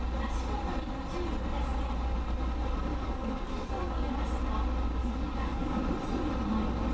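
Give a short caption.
JR West 221 series electric train running on the line, a steady low rumble of the wheels on the rails heard from the front of the train.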